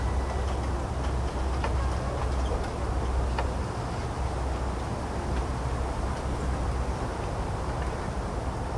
Sec., Mingde Rd., Tucheng Dist., New Taipei City - In the bamboo forest
In the bamboo forest, Traffic Sound
Zoom H4n +Rode NT4